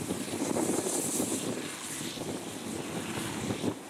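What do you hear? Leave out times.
Caledonian Railway 0-4-4 tank engine No. 419 (BR 55189) working slowly along the track.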